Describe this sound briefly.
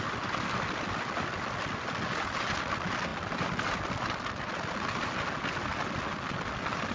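Steady rush of wind and road noise from a car driving at highway speed, heard from inside the moving car.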